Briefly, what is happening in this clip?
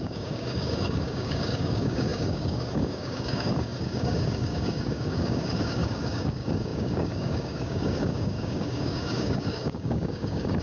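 Indian Railways passenger train running at speed, heard from beside its own coach: a steady rumble of wheels on the rails with a continual clatter of the running gear.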